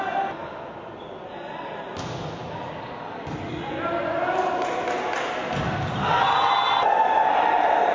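A volleyball rally in a gymnasium: the ball is struck several times with sharp thuds, while players and spectators shout, their voices swelling into loud cheering over the second half as the point is won.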